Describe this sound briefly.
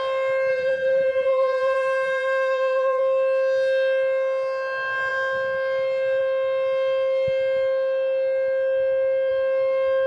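American Signal T-128 rotating warning siren sounding its steady alert signal: one unwavering tone with strong overtones, swelling and fading gently as the horn turns.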